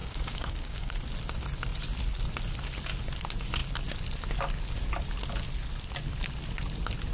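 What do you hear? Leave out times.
Crackling wood fire: a steady low rumble of flames with frequent sharp pops and snaps.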